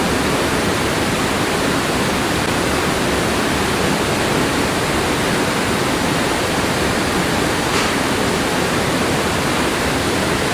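Steady, even rushing noise of factory background air, unchanging throughout, with one faint tick about eight seconds in.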